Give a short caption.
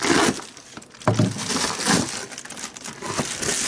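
Plastic bubble mailer crinkling and rustling in several bursts as it is torn open and handled by hand.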